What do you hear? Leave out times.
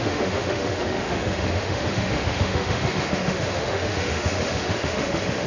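Freight train of tank cars rolling past close by: a steady rumble of steel wheels on rail with a rhythmic clickety-clack of wheels over rail joints.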